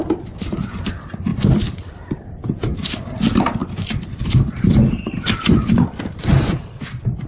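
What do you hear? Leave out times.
A chisel-like blade hammered with a wooden mallet to split bark off a log.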